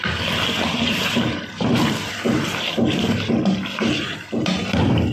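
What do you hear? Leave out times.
Wooden spoon stirring cream into chicken frying in a metal pan: sizzling, with the spoon scraping through the food and against the pan.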